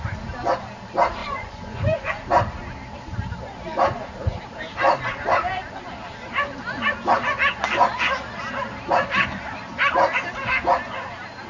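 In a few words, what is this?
dog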